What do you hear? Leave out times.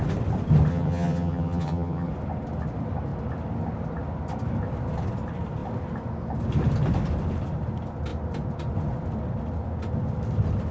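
Scania K360IB coach heard from the driver's cab while cruising: a steady low engine and road rumble, with frequent light clicks and rattles throughout.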